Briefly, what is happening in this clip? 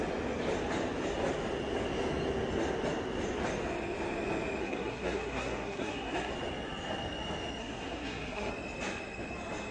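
New York City Subway R160 train pulling into an underground station. Wheels rumble and clatter over the rails.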